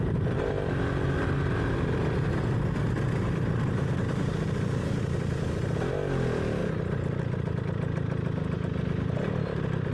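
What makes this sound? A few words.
motorcycle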